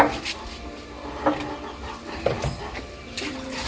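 A few faint, scattered bird calls, like a dove cooing.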